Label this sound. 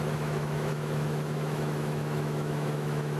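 jet ski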